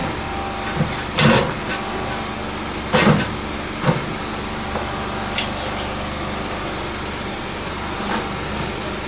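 Wet wig hair being squeezed and rinsed in a plastic basin of water: a few short splashes and squelches, the loudest about one and a half seconds in.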